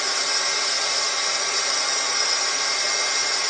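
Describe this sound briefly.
Electric embossing heat tool running steadily, a constant rush of hot air with a faint whir, held on a stamped paper banner to heat-emboss it.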